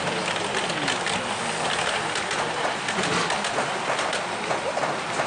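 Model railway freight train of tank wagons running past on the layout track, its small wheels making a steady run of irregular clicks over the rail joints.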